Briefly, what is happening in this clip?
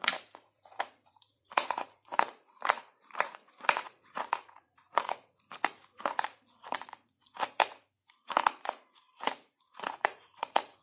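Slate pencils being bitten and chewed.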